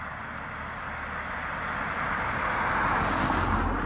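A car approaching along the road, its tyre and engine noise growing steadily louder, then cutting off suddenly near the end.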